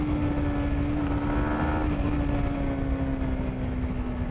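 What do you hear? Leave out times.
Yamaha MT-15's 155 cc single-cylinder engine pulling hard, its pitch climbing and falling with the throttle.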